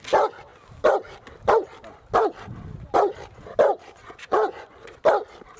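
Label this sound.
dog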